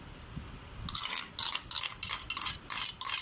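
Metal spoon scraping against a steel mixing bowl in about eight quick strokes, roughly three a second, as yogurt is mixed into spiced raw chicken for a marinade.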